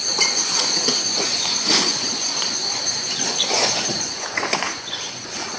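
Insects chirring in a steady high-pitched drone, with scattered rustles and light clicks over it.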